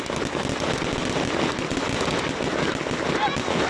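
Fireworks going off: shells launching and bursting in a fast, irregular string of sharp bangs and pops, several a second.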